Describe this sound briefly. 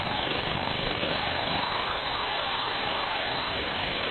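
Steady hiss with a faint whine that wavers up and down in pitch again and again, typical of an FPV quadcopter's motors changing speed with the throttle, heard over a low-quality analog video-link recording.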